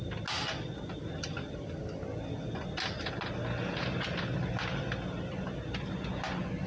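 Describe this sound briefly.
Plastic snap clips of an Acer Z1402 laptop's case clicking and cracking one at a time, at irregular intervals, as the case halves are pried apart by hand.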